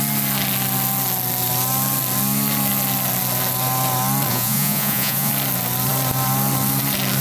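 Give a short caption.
Mitsubishi backpack brush cutter running under load with a nylon-line head cutting grass.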